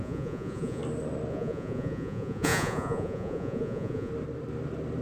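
Steady low mechanical hum, with one sharp click about two and a half seconds in.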